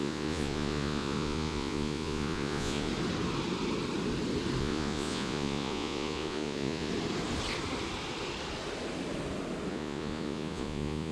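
Steady rush of fast, churning canal water pouring below, mixed with wind buffeting the microphone.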